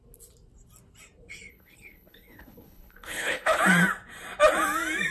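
A woman bursts into loud, high-pitched laughter about three seconds in, in a few breathless peals one after another.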